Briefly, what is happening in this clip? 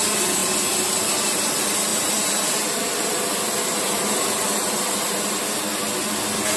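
Wood-Mizer band sawmill running steadily, its band blade cutting through a pine log.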